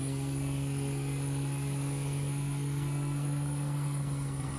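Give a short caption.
Single-turbo diesel pickup under acceleration, heard from inside the cab.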